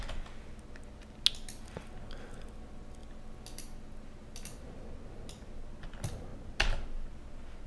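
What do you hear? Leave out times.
Typing on a computer keyboard: irregular keystrokes and clicks.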